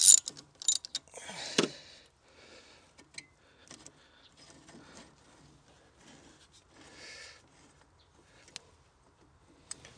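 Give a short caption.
Socket ratchet wrench on an extension turning a 12 mm thermostat-housing bolt.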